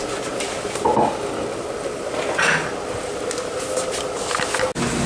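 Kitchenware being handled: a few separate clinks and knocks of pots, a lid or utensils, loudest about a second in.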